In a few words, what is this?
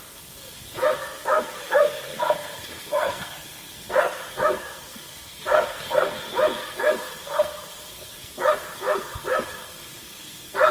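dog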